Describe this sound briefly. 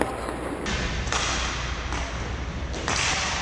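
Inline roller hockey game sounds: scattered knocks and clacks of sticks, puck and goalie pads in play, with players' voices calling out across the rink.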